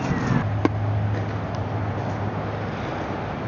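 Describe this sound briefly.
Skateboard wheels rolling on concrete.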